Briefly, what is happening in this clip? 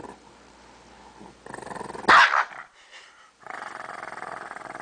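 Pekingese dog growling in several long, steady growls, guarding his bone as it is taken from him.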